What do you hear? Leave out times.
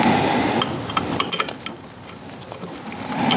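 Scattered small metal clicks and light knocks as the power steering and vacuum pump assembly is handled and its bolts worked, mixed with rustling of glove, sleeve and shop towel.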